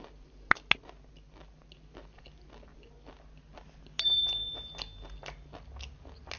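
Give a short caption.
Close-up crunchy chewing of chatpate, dry crushed instant noodles with peanuts and onion, a dense run of small crunches.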